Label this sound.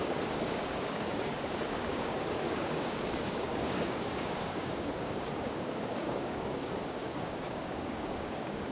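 waterfall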